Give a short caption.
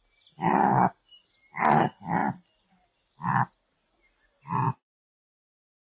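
Antelope calling.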